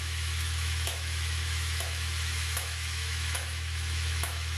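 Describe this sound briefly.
Vibratory bowl feeder and linear feeder running: a steady low hum from the vibrating drives under a constant rattle of small parts shaking along the bowl.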